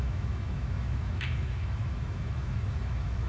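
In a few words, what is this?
snooker balls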